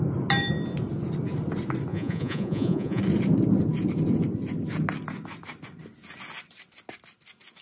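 Food being mixed and mashed in a stainless steel bowl: a steady low rustling scrape for about six seconds with a single metallic clink about half a second in, then thinning to scattered light taps.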